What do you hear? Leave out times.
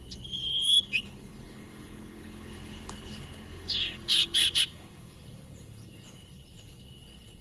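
Caged sirtu (sirpu) songbird singing in repeated loud phrases: fast rattling trills, sharp falling whistles and a few short held whistles.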